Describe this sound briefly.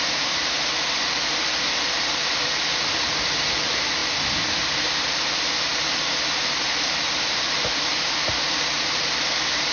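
Steady low hiss with a faint electrical hum from the ship's open commentary audio line.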